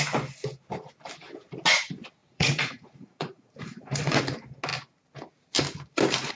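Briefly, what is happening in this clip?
Cardboard case and boxed hockey cards being handled and unpacked: an irregular string of knocks, scrapes and rustles.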